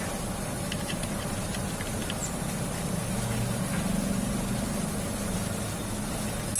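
Small metallic clicks of hand-handled motorcycle clutch parts, pressure plate and bolts, faint at first and then sharp near the end, over a steady low hum.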